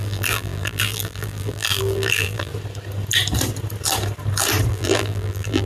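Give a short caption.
Close-up chewing and mouth sounds of someone eating chicken biryani by hand, with fingers picking rice and tearing chicken on a plate. Many small irregular clicks and smacks.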